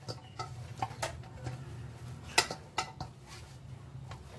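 Stainless steel mixing bowl knocking and clinking at irregular moments as gram-flour dough is kneaded and rolled against it by hand, the loudest knock a little past halfway, over a low steady hum.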